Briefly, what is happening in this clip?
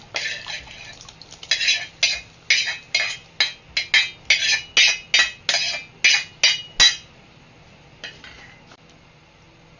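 Sliced onions and tomatoes sizzling in oil in a pan, with a metal spoon clinking against the pan now and then.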